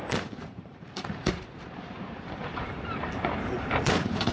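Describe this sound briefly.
Aerial firework shells bursting overhead. There are four sharp bangs.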